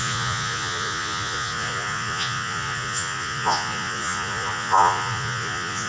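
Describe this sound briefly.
Fish-roe pakoras frying in hot mustard oil in a kadai, a steady sizzling hiss. A few sharp clicks and knocks break through it.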